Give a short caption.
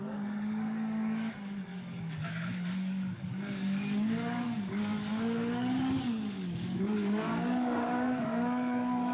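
Classic Škoda rally coupé at racing speed.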